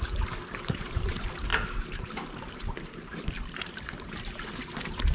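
Shallow water lapping and trickling among the boulders at the water's edge, with a few low thumps and small scattered knocks.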